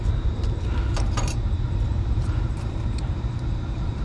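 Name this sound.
hand tools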